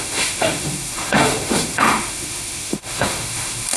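Small metal clicks and clinks of a grease fitting being threaded into a new lower ball joint with a small wrench: a few sharp ticks, roughly a second apart. A brief scrape comes near the end.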